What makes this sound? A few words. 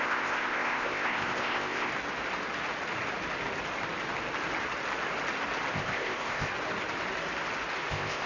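audience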